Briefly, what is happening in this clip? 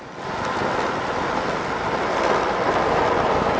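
Wind rushing over the microphone together with the roll of urethane longboard wheels on asphalt at downhill speed.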